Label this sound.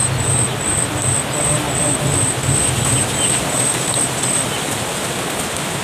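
insect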